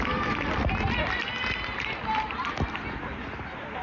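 Distant shouts and calls from footballers on the pitch, with a sharp thump about a second in and a softer one near three seconds.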